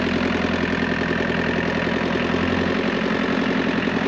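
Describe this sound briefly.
McCormick D-430 tractor's diesel engine running steadily.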